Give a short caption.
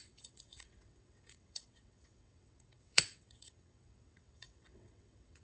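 Metal clicks of jewelry pliers working a fork tine.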